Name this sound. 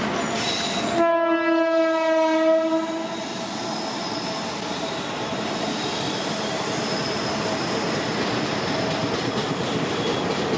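train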